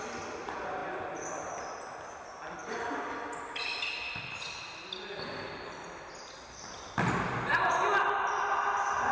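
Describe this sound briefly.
Indoor football players shouting to each other, their voices echoing in a large sports hall, with the ball thudding off feet and the hard floor.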